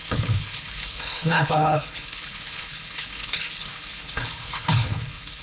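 Fish fillets sizzling in a frying pan, with a slotted spatula scraping and knocking against the pan and plate as the fillets are lifted out. There are a few sharp knocks, near the start and again about two-thirds through.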